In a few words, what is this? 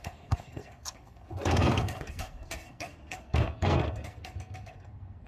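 basketball hoop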